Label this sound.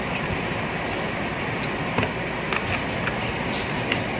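plastic clicks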